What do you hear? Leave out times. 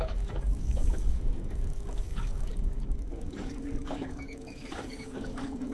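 A spinning reel being cranked while a hooked fish is played from a small boat, with scattered clicks and knocks over a low wind and water rumble.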